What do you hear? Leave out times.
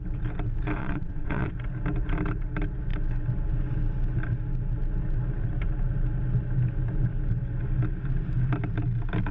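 Blokart land yacht running along beach sand.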